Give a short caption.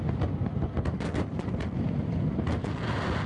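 Aerial fireworks bursting in quick succession: a constant barrage of bangs and crackling over a low rumble, with wind noise on the microphone.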